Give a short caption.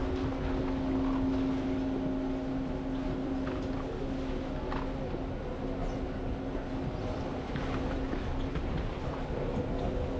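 Chairlift terminal machinery humming steadily, a droning tone, with scattered clicks and clatter from skis and poles.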